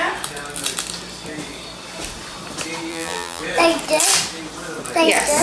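Paper pouch of gelatin mix rustling as a small child pulls at its sealed top, with one short, sharp paper crackle about four seconds in.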